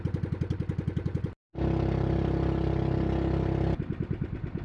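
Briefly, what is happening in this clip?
Motorised outrigger boat's engine running with a fast, even putter.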